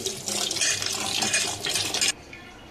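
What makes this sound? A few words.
water tap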